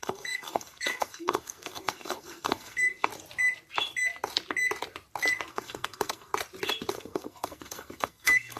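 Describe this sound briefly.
A spoon stirring and beating thick cake batter in a ceramic bowl: a steady run of clinks against the bowl, many of them ringing with a short high ping.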